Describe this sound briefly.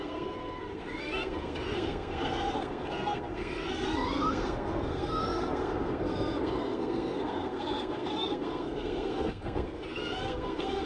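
Electric drive motor and gears of a Traxxas Slash 2WD RC short course truck whining, rising in pitch each time it accelerates, again and again, over steady tyre noise on gravel and asphalt.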